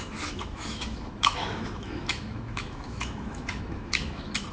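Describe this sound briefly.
Close-miked eating sounds: wet chewing with many small mouth clicks as a person eats pieces from a spicy broth.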